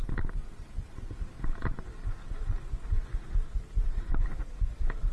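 Handling noise on a body-worn action camera: steady low thumping and rubbing, with several sharp clicks and knocks, while a freshly caught catfish is held up to the lens.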